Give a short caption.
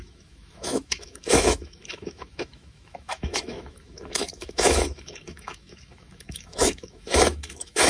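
Close-miked eating of rice noodles in broth: noodles slurped and chewed, in a run of short, irregular wet mouth sounds.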